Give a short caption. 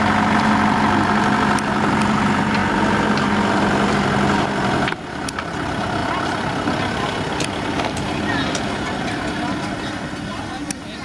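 Light truck engines idling steadily, with voices in the background.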